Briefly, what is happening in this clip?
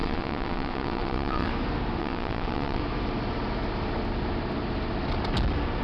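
Caterpillar 5130B hydraulic mining shovel's diesel engine running loud and steady.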